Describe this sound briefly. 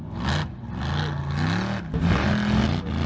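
Mega truck's engine revving hard, its pitch climbing and falling several times as the throttle is worked.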